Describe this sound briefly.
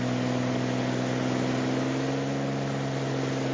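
Light single-engine propeller plane's engine and propeller running steadily, heard inside the cabin.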